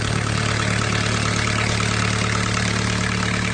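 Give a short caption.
Hitachi ZX-30 mini excavator's diesel engine running.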